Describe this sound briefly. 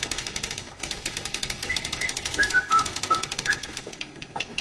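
Fast typing on a typewriter.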